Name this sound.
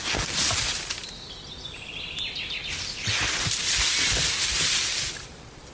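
leaves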